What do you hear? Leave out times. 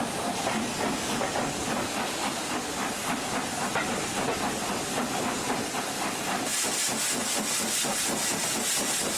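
Steam locomotive hauling a train, heard close behind the engine: a steady hiss of escaping steam over the rhythmic running noise of the wheels on the rails.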